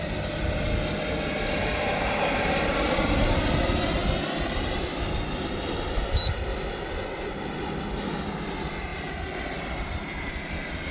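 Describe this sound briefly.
Wemotec electric ducted fan in a radio-controlled model Viperjet jet, whining as the model flies passes overhead.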